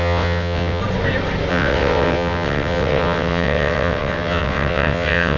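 Twin-turbine AgustaWestland AW139 helicopter in flight: a steady hum of its five-blade main rotor and turbine engines.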